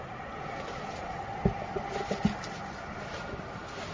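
Steady background hiss with a few soft, short low bumps a little before halfway through.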